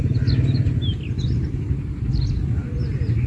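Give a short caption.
Many short, quick bird chirps scattered throughout over a steady low rumble.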